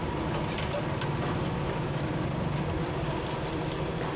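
Small samosas deep-frying in bubbling oil in a large iron wok, a steady sizzle with faint crackles, over a steady low rumble.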